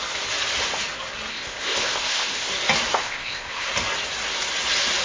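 Glass noodles frying in soy sauce in a pan, sizzling as they are stirred and tossed with a spatula. There are a few clicks of the utensils against the pan about three and four seconds in.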